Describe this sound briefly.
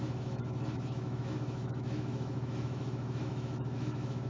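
Maytag dryer running with a steady motor hum as the drum tumbles.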